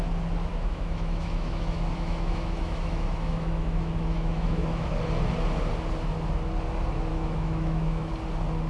Viale Miramare, Trieste, Italy - sea roar
seashore area heard from metal tube of a traffic sign